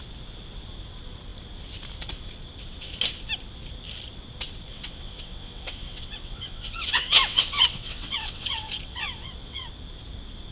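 Bearded capuchin monkey moving and feeding on dry leaf litter: scattered sharp crackles of dry leaves over a steady thin high whine. About seven seconds in, a burst of short squeaky rising-and-falling chirping calls lasts about two seconds, and the sound cuts off suddenly near the end.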